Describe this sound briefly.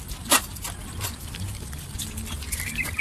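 Several cats crunching dry kibble from their bowls, with scattered sharp crunches and clicks at irregular intervals over a low background rumble.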